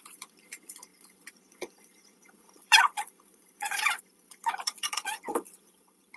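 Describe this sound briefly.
Hands working wet boiled yufka dough sheets and crumbled white cheese in a metal baking tray: scattered short wet handling and dripping sounds. A faint steady hum runs underneath.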